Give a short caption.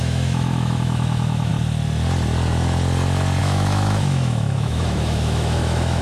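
Small motorcycle's engine running under way, its pitch rising and falling as the rider accelerates, shifts gears and eases off.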